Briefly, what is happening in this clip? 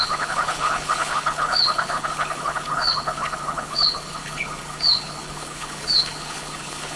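Wild birds calling in the bush.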